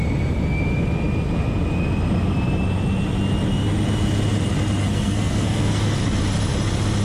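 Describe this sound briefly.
Floatplane's propeller engine running steadily, heard from inside the cabin as a loud, even drone.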